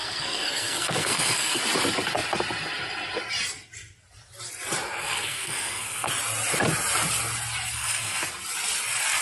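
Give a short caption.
Dry leaves, twigs and brittle hollow stalks rustling and crackling as they are handled and dropped into a plastic compost bin.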